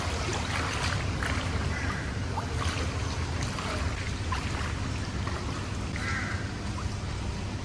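Steady low rumble of outdoor background noise, with short sharp animal-like calls scattered through it and one brief pitched call near the end.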